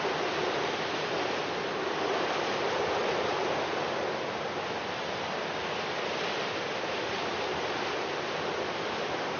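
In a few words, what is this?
rushing noise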